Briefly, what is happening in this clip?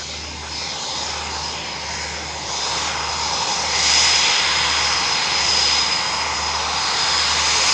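Twin Eurojet EJ200 turbofans of a Eurofighter Typhoon T jet fighter taxiing.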